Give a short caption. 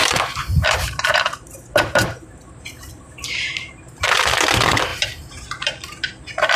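A deck of tarot cards being shuffled by hand, in a series of short bursts with brief pauses between.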